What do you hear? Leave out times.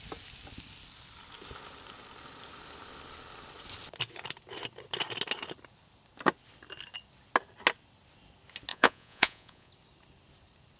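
Butter and croissant dough sizzling and crackling in a hot waffle iron.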